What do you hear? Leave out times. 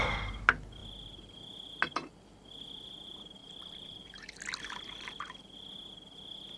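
Tea being poured from an enamelled metal teapot into a small cup.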